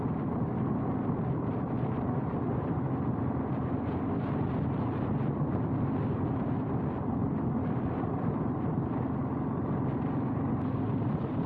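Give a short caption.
KTM 790 Adventure's parallel-twin engine idling steadily.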